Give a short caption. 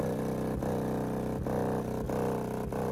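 A Kicker L7 Q Class square car-audio subwoofer playing loud bass at full cone excursion.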